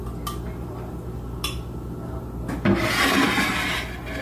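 A spoon clicks twice against a blender jar, then scrapes loudly for about a second while scooping out carrot and ginger puree. A low steady hum runs underneath.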